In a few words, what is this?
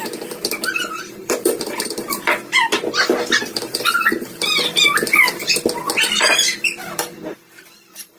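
dog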